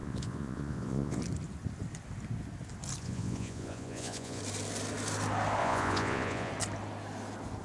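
A motor vehicle's engine passing by: a steady low hum that swells to its loudest about five and a half seconds in and then fades, over scattered clicks of handling noise.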